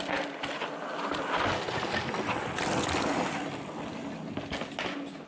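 Mountain bike rolling along a dirt trail: tyres crunching over the dry ground, with several sharp knocks and rattles as the bike goes over bumps.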